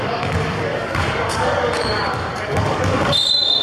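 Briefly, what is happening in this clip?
Basketball game sounds in a reverberant gymnasium: a ball bouncing on the hardwood court and players' voices calling out.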